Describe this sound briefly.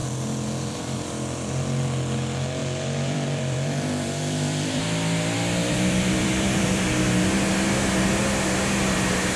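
Two-wheel-drive pulling truck's engine at full throttle while pulling the sled.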